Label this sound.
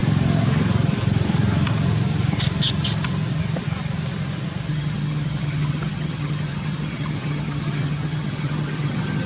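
vehicle engine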